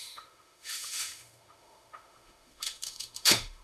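Light handling noises from a cardboard manga box set and its plastic wrapping: a brief rustle about a second in, a few small clicks, and a short louder noise near the end.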